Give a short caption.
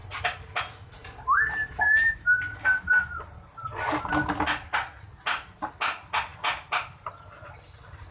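A flat blade scraping and knocking against a plastic basin as damp fishing groundbait is chopped and mixed, a quick run of scrapes and taps.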